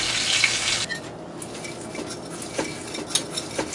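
Hot vegetable oil sizzling in a heavy-bottomed pan, cutting off suddenly about a second in. Scattered light clinks and taps of utensils and pans follow.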